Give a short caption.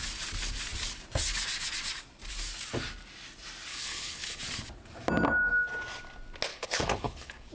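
Breakfast-making kitchen sounds: repeated rubbing and scraping against wood, with light knocks from utensils.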